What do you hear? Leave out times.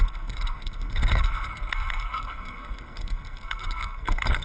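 Mountain bike riding fast down a dry dirt singletrack: a steady rumble of wind on the microphone, with the tyres crunching and the bike rattling and knocking over bumps and rocks.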